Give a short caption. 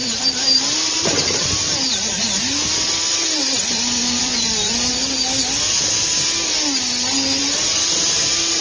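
Electric angle grinder running against the rusty metal frame of a trolley.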